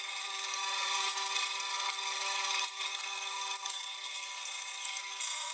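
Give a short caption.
Hands rubbing a paper pattern onto a wooden board.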